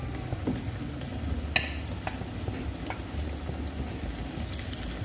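Flour-battered tempeh slices frying in hot oil in a small pan: a steady sizzle with scattered sharp pops, the loudest about one and a half seconds in.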